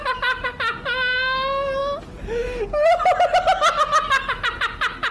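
High-pitched laughter in quick bursts of 'ha-ha-ha', each run ending in a long drawn-out squeal. The same laugh comes twice, with a short gap between the two.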